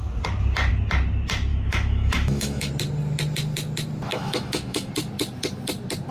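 Light hammer taps driving a wedge into the top of an ebony axe handle to seat the axe head, about two to three taps a second and quickening near the end, with a ringing note under the later taps.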